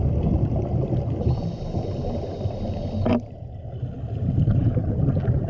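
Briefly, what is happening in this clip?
Underwater sound of a scuba diver breathing through a regulator.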